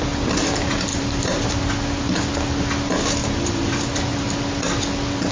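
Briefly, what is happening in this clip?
Scalpel blade scraping against the aluminium camera door as it splits the leather covering away.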